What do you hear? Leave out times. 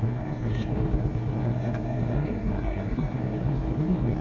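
Mercedes-Benz Citaro city bus's diesel engine running steadily at a standstill.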